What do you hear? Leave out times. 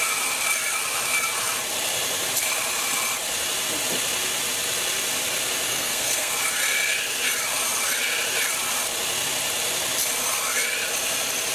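Belt grinder running steadily while a steel blade cut from a spanner is held against the moving belt to grind its edge.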